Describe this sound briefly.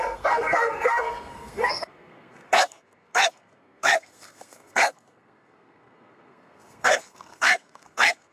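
Dogs barking: a large pale dog behind a chain-link fence barks rapidly.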